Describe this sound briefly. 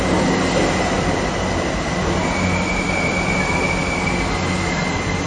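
New York City subway F train running along the platform as it pulls into the station and slows, a steady rumble of wheels on rails.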